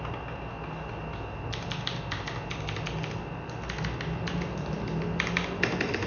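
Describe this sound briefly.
Clicky Outemu Blue mechanical key switches on a Redragon K586 Brahma keyboard being pressed.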